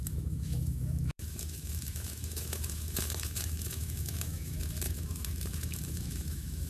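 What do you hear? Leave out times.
Whole tilapia grilling over a fire: scattered crackles and pops over a steady low rumble.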